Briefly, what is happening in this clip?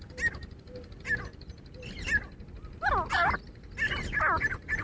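Grey francolin calling: a few scattered notes.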